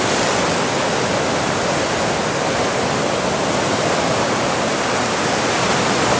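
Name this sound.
water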